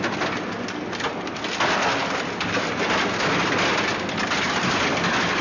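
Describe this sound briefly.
Komar EM-40G auger compactor's screw auger crushing wooden pallet slats and exercise equipment: a steady, dense crackle of splintering wood and breaking plastic and metal, full of sharp snaps.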